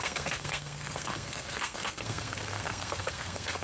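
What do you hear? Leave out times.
Steady rain with many loud, irregular drops clicking on a nearby surface.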